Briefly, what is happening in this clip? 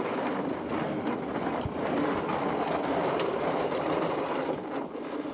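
Lawn mower being wheeled over the ground.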